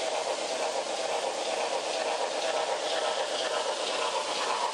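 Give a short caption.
HO-scale model train running on track, the Southern Pacific GS-4 steam locomotive model pulling passenger cars: a steady rolling and running noise.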